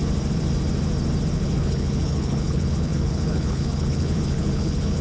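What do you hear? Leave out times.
Helicopter in flight, rotor and turbine running at a steady drone with a thin high whine above it.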